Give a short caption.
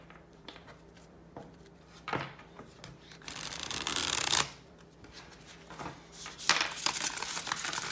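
Hand-shuffling a deck of matte-finish tarot cards.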